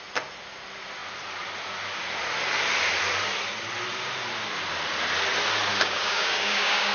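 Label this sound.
car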